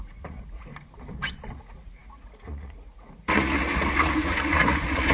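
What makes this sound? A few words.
boat hull water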